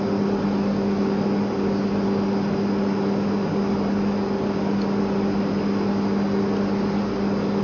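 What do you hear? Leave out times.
Steady low electrical hum over a faint hiss, holding a constant pitch throughout.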